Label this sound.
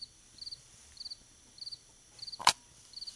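cricket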